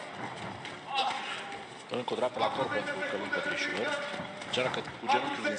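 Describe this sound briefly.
Background voices calling out in the arena, with a few sharp thuds of kickboxing strikes landing.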